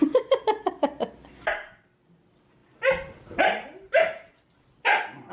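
Siberian huskies barking and yipping: a quick run of short yips, then after a short pause a few louder barks.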